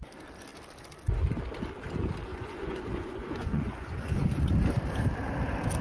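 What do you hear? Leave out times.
Riding noise from a bicycle on a dirt forest trail and gravel road: wind on the microphone and tyre rumble, in several stretches that start and stop abruptly.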